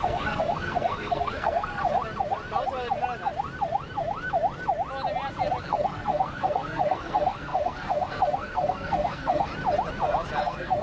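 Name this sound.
siren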